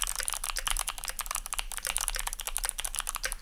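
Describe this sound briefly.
Fast, continuous typing on a Glorious GMMK PRO mechanical keyboard with lubed Kailh Speed Bronze clicky switches, an aluminium plate and PBT keycaps.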